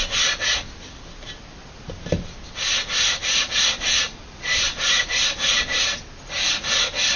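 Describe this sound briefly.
Cylinder barrel of a VW 2-litre air-cooled engine twisted back and forth by hand on its cylinder head with grinding paste between them: a gritty metal-on-metal rasping in quick strokes, in runs broken by short pauses. The two sealing surfaces are being lapped together.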